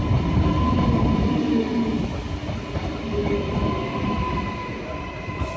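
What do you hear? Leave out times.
Queensland Rail electric passenger train running past: rumbling wheel-on-rail noise with a steady electric motor whine.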